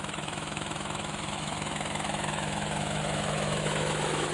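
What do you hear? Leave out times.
Helicopter flying past: a rapid rotor beat with a steady low engine tone, growing louder and shifting in pitch as it passes.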